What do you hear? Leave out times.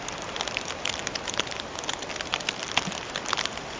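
Falling wet snow pattering on a nylon tarp and rain jacket: faint, irregular light ticks.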